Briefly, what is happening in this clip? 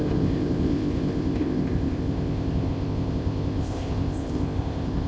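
Ship's engine and machinery running with a steady low rumble and a faint steady hum.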